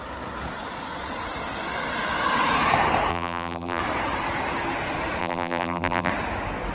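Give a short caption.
Road traffic.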